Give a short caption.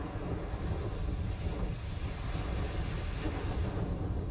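Strong storm wind buffeting the microphone over heavy surf breaking against rocks and a seawall, a dense, steady rush that swells and eases with the waves.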